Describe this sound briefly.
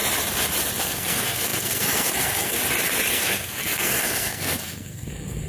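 Clear plastic bag crinkling and rustling as it is handled, opened, and twisted shut around a freshly caught fish.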